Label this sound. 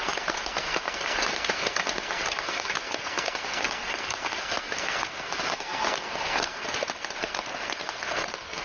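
audience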